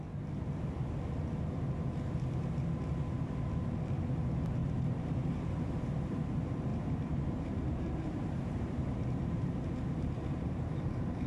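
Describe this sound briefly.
A fast passenger catamaran ferry's engines drone steadily, a deep rumble with a faint steady hum above it, heard from the open deck.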